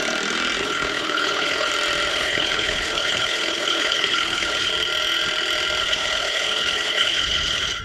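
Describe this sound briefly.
Handheld power tool working at the top of a disk harrow's stacked disc gang. A short burst comes first.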